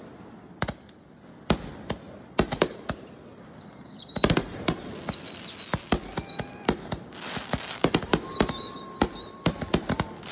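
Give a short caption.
Consumer fireworks finale: mortar-fired canister and ball shells launching and bursting in rapid succession, a dense, uneven string of sharp bangs. Several high whistles falling in pitch are mixed in.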